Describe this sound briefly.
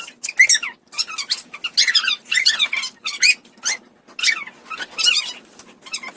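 High-pitched, squeaky children's chatter and squeals in many short wavering bursts, pitched up like sped-up footage.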